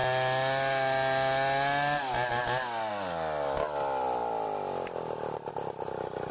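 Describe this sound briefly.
Stihl 070 two-stroke chainsaw ripping a log lengthwise into planks, running steadily under load with brief dips in engine speed.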